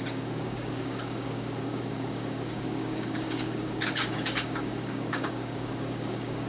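Steady low hum, with a short run of sharp clicks about four seconds in as the next position is keyed in and the SG90 servo moves the point blades a small step.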